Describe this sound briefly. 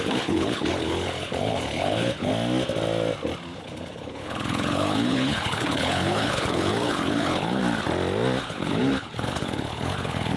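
Hard enduro dirt bike engines revving hard in quick, repeated rising and falling bursts as the bikes are forced up a steep rocky climb.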